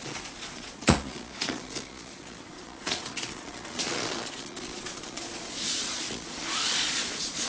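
Scattered light knocks and rustling of play with a cat wand toy: a plush toy on a string bouncing and dragging over a wooden floor, with one sharper thump about half a second in.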